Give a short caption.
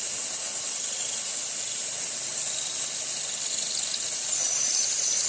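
Vertical milling machine's end mill cutting a part held in a 3D-printed fixture, over a steady high hiss.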